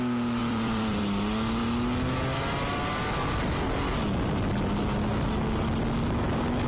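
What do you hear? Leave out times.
1992 Ford Ranger with a straight-piped exhaust revving hard, its pitch dipping and climbing several times.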